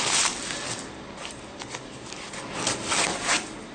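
Hands rustling and scraping a knit sneaker while pulling its insole out. There is a short burst of rustling at the start and a longer one about three seconds in, with faint clicks between.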